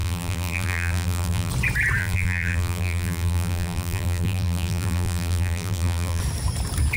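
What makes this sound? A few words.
animal calls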